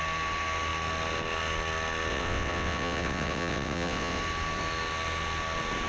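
Small engine of a foot-launched powered hang glider running steadily with its propeller, heard from a wingtip-mounted camera. Wind rushing over the microphone briefly swamps it in the middle.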